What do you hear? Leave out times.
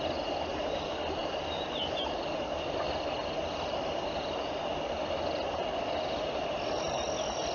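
Insects calling, crickets among them: one unbroken high trill.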